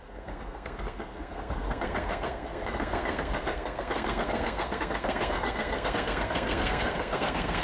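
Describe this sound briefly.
Kintetsu limited express electric train approaching and crossing a concrete river viaduct.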